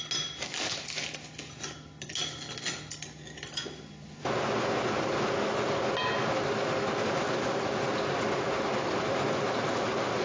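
A metal spoon clinks against a ceramic bowl, stirring sauce. About four seconds in, this gives way to the steady sizzle of eggplant strips frying in hot oil in a wok, with one light knock partway through.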